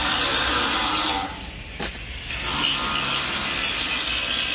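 Electric arc welding on a steel truss frame: the arc runs with a hissing buzz, stops for about a second, then starts again and cuts off suddenly near the end.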